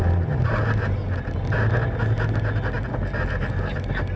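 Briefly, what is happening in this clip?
ATV engine running hard under load on a rough dirt trail.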